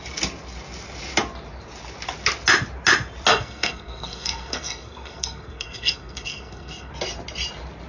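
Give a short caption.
Metal utensils and dishes clinking and knocking now and then against metal trays, bowls and pots, some strikes ringing briefly.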